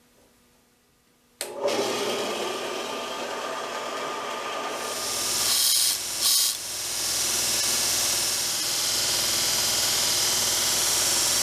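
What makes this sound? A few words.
belt grinder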